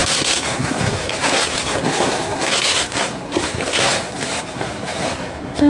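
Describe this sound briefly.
Plastic bubble wrap rustling and crinkling in short bursts as a wrapped package is handled and unwrapped by hand.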